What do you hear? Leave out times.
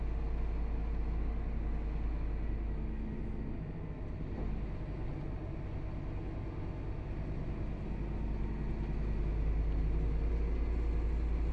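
Scania K280 city bus under way, heard from inside the passenger cabin: a heavy low rumble with the diesel engine's drone slowly rising and falling in pitch as the bus drives.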